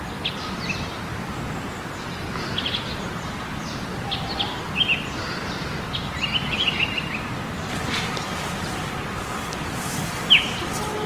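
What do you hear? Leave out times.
Small birds chirping in short, scattered calls over a faint steady outdoor hiss.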